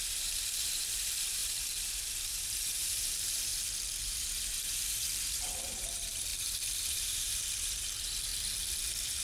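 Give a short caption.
Rain stick: pebbles or seeds trickling down the inside of a long tube, heard as a steady hiss like falling rain.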